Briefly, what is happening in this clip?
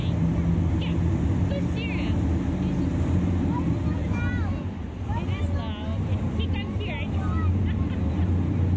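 Monster truck engines running steadily and loudly in an arena, with high-pitched voices from the crowd calling out over them.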